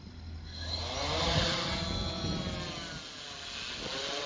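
Quadcopter's electric motors and propellers spinning up for takeoff about a second in, a buzzing whine whose pitch climbs, dips, then rises again near the end as the drone lifts off and climbs.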